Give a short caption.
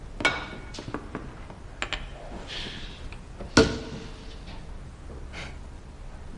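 Scattered soft taps and thunks from a golf putter striking a ball on an indoor putting mat.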